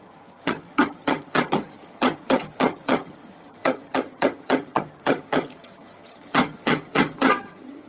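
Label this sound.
mallet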